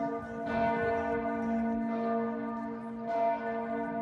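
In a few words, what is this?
church bell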